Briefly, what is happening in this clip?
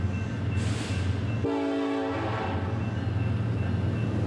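Air horn of a BNSF SD70ACe diesel locomotive leading a coal train, sounding a series of long and short blasts as it approaches, over the steady rumble of the locomotives.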